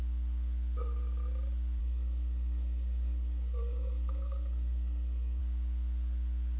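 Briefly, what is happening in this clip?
A man belching repeatedly.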